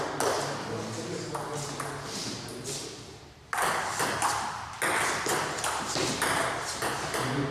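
Light pings of a table tennis ball, a string of short clicks at irregular intervals, with voices in the background.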